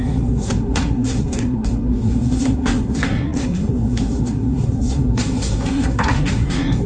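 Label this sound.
playing cards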